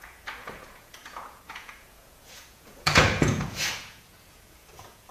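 Knocks and clatter of an executive chair's five-star base being lifted and handled against the chair seat, with a heavier thud about two and a half seconds in as it is set down onto the seat.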